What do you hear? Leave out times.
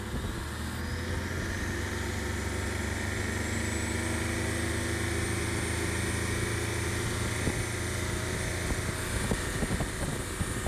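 BMW M57 three-litre straight-six turbo diesel running hard in an open speedboat engine bay.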